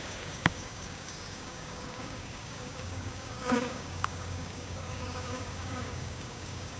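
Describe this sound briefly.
An insect buzzing faintly and steadily, swelling and fading, with a few faint sharp clicks.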